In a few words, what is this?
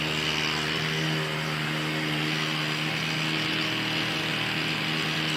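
engine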